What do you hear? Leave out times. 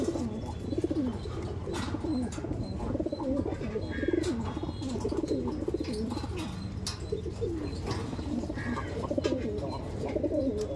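Many racing homer pigeons cooing together, overlapping coos, with occasional sharp clicks.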